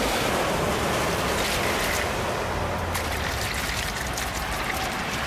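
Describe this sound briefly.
Sea surf washing onto the shore: a steady rush that swells and eases in slow surges, with a fine crackle of washing water in the early middle.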